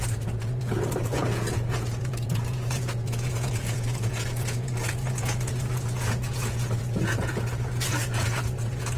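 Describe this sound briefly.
Foil-wrapped trading-card packs rustling and crinkling as they are handled and sorted by hand, with cardboard boxes shifted on the table, over a steady low hum.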